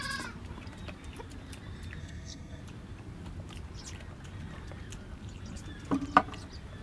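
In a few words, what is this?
animal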